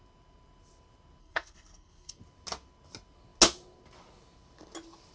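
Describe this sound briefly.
A few light clicks and taps.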